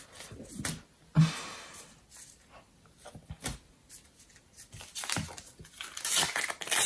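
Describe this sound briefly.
A Panini sticker packet being torn open.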